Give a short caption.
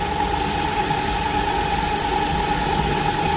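Small cue lathe motor running with a steady, unchanging hum while it spins a pool cue shaft, as the new jump tip is trimmed down flush with the ferrule.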